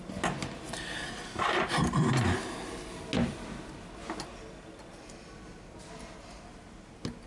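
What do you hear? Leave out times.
Small hand-work noises of a plastic phone display frame and steel tweezers: scattered clicks and ticks.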